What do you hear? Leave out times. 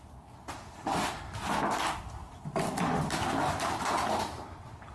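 Knocks, clatter and rustling as a steel flush-panel garage door section is picked up and handled.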